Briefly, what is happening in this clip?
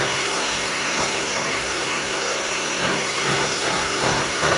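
Electric hand mixer running steadily, its beaters whipping instant coffee, sugar and hot water in a ceramic bowl into whipped coffee.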